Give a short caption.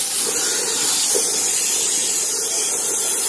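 Air spray gun hissing steadily as it sprays black two-component polyurethane paint onto a motorcycle panel.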